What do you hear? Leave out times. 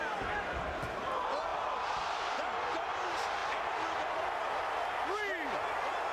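Boxing-arena crowd noise: a steady din of many voices shouting and yelling at once.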